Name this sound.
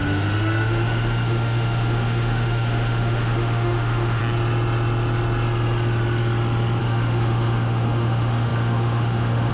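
aircraft engine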